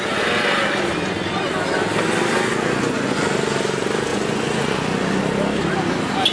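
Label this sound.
crowd, car engine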